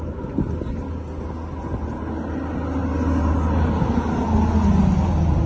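A car running and rolling along the road, heard from its open side window, with a steady low rumble that grows louder about halfway through.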